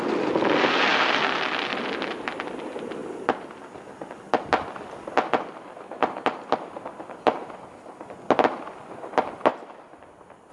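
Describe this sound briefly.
Aerial firework shells bursting.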